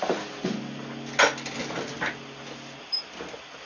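Acoustic guitar being set down: a few knocks of wood, the loudest about one and a half seconds in, while its open strings ring a steady low chord that stops suddenly about three seconds in.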